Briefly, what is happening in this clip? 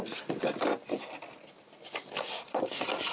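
Sheets of patterned paper being handled, slid and folded on a craft mat.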